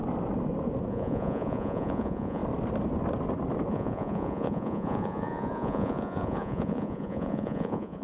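Gravity luge cart rolling fast down a concrete track: a loud, steady rumble of its wheels and the rushing air. About five seconds in, a brief high wavering sound rises over it.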